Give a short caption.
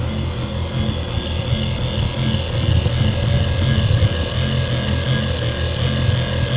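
A Mars 888 oscillating warning light's electric motor and gear mechanism running, a steady mechanical whir with an even, repeating pulse as it swings the lamp.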